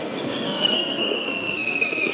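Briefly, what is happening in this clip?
Aerial fireworks display: shells bursting in clusters of sharp bangs and crackle.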